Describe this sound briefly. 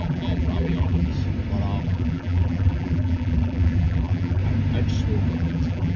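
Road and engine noise inside a moving car's cabin: a steady low rumble.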